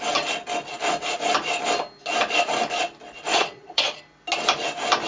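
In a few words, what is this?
metal file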